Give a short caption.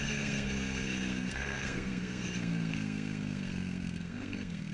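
Suzuki RM-Z250 four-stroke single-cylinder dirt bike engine under riding, the revs climbing and dropping over and over as the throttle opens and closes through the gears.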